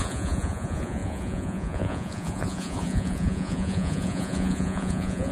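Motorboat engine running with a steady low hum.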